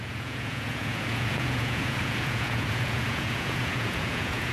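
Heavy rain falling steadily, drops spattering into a puddle on a paved path, fading in over the first second. A low steady rumble runs underneath.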